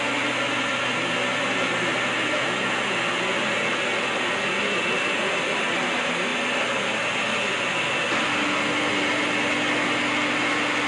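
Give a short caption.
CNC threading machine running: a steady motor hum and whir.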